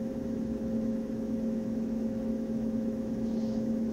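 Steady electrical hum with two constant tones, one low and one a little higher, over faint background hiss.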